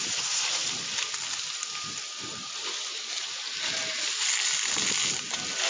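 Garden rake scraping over dry dirt and dragging cut weeds into a pile, in uneven strokes that grow louder past the middle.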